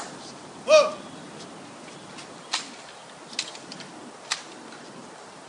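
Sharp clicks of a Tomb of the Unknown Soldier sentinel's footsteps as he marches his post, a few steps a little under a second apart. A short bird call sounds once about half a second in.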